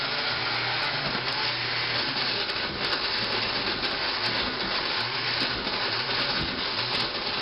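Countertop blender with a glass jar running steadily at speed, puréeing raw cucumber, tomatoes and other vegetables with water into a soup.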